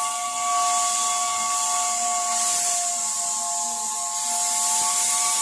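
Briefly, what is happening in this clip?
Steam locomotive's whistle sounding one long, steady chord of three notes, over the loud hiss of steam venting from the engine's cylinder cocks.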